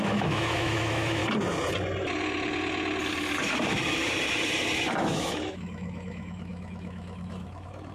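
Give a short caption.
JCB 3DX backhoe loader's diesel engine running.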